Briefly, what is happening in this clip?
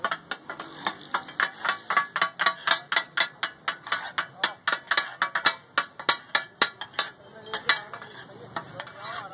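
Two metal spatulas chopping and scraping fish katakut on a large flat iron griddle.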